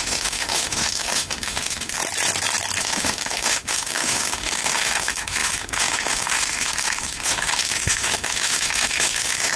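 Clear plastic wrapping on a pump bottle being crinkled and pulled at by hand: a steady, dense crackle of many small crinkles.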